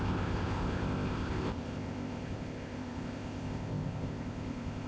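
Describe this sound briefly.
Steady low hum and rumble of a Caledonian Sleeper compartment's onboard equipment.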